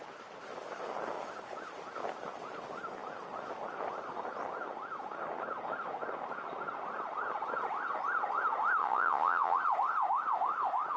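Emergency vehicle siren sounding a fast rising-and-falling yelp, a few sweeps a second, growing louder as it nears and then fading away, over wind and road noise.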